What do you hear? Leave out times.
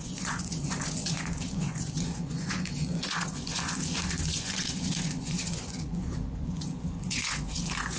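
Dry, brittle soap rose curls and baking soda crushed between the fingers: irregular crunching and crackling.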